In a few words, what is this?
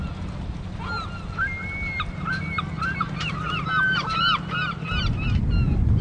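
gull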